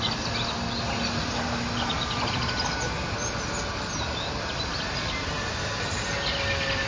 Rab, park, San Marino
birds in park and some noise
Primorsko-Goranska županija, Hrvatska